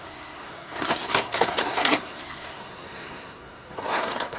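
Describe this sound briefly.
Gloved hands handling a wet, paint-covered canvas.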